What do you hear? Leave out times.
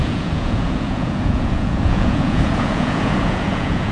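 Wind buffeting the microphone over the steady wash of rough surf breaking on the beach.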